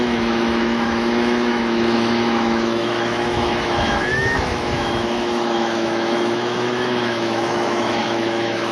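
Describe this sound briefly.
Gas handheld leaf blower running loud and steady at high throttle, blasting snow off a railroad switch.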